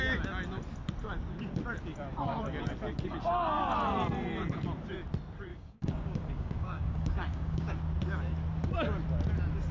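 Footballs being kicked and passed on a grass pitch: a series of short, sharp thuds at irregular intervals, with players' shouts loudest about four seconds in.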